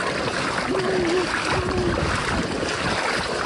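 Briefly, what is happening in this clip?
Several people wading through shin-to-knee-deep floodwater, legs splashing and churning the water with each stride, over the rush of flowing water and wind on the microphone.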